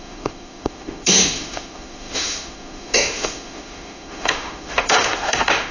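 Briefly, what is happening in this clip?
Spoons clinking against ceramic serving bowls.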